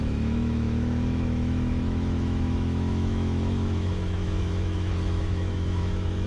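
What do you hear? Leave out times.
Honda XR 250 Tornado's single-cylinder four-stroke engine running under riding load, its pitch rising and falling as the throttle changes, with wind noise.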